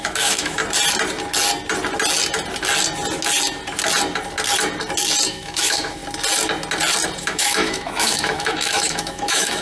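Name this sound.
ratchet wrench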